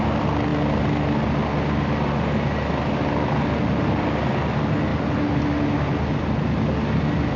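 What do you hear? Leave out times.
Medical helicopter's rotor and turbine engines running steadily as it lands.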